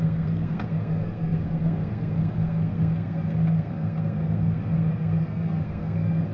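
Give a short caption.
John Deere tractor engine heard from inside the cab, running steadily under load while plowing snow, with a deep, even drone.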